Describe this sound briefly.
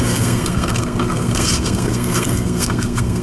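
PC case cables being handled and bundled by hand: faint scattered rustling and light clicks over a low steady hum.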